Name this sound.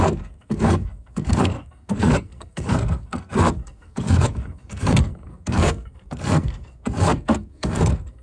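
rasp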